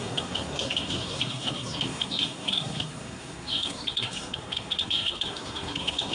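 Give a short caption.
A flock of caged Java sparrows calling.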